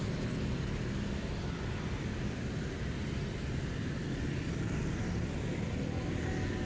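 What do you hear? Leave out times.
Dense road traffic of motorcycles and container trucks heard from a riding scooter: a steady rumble of engines and tyres.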